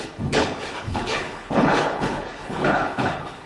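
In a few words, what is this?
concrete saw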